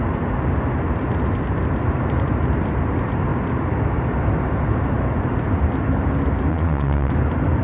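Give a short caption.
Steady low rumble of outdoor background noise.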